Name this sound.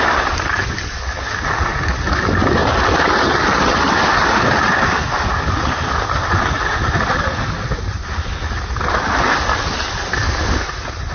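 sliding on snow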